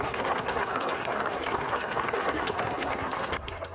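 Rice and water boiling hard in a large aluminium pot, a dense bubbling and crackling that cuts off shortly before the end.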